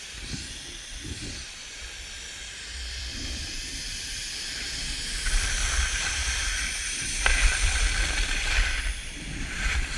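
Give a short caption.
Skis sliding and scraping over groomed snow during a fast downhill run, a continuous hiss with occasional knocks, with wind rumbling on the microphone.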